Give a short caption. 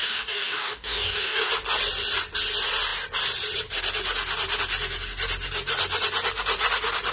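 Sandpaper wrapped around a round container rubbed quickly back and forth inside the cut rim of a glass bottle.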